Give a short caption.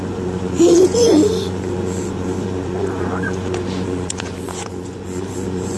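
A baby's coos and babbling.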